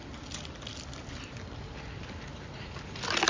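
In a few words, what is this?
crinkling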